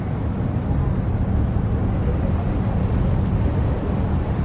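Steady low drone of a boat engine over an even rush of wind and water.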